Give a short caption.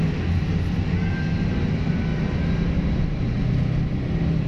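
Bus engine and road noise heard from inside the passenger cabin: a steady low rumble whose deep note swells and eases as it drives.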